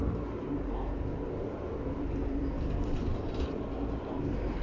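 Steady rumble and running noise of a metro train in motion, heard from inside the carriage.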